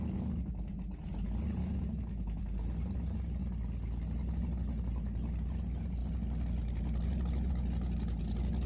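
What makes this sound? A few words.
boat engine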